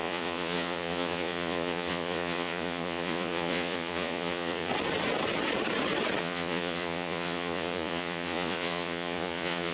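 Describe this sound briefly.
Steady heavy rain falling on rocks and leaves, an even rushing hiss that does not change.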